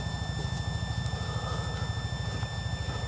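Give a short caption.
A few faint, soft scuffs of a paintbrush working oil paint on a palette, over a steady low outdoor rumble.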